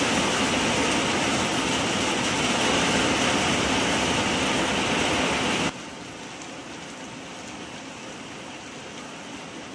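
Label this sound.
rain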